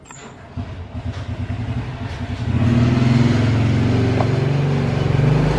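A motor vehicle engine running close by, pulsing at first and growing louder and steadier from about two and a half seconds in, rising slightly in pitch near the end.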